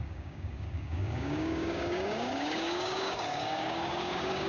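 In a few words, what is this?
car engine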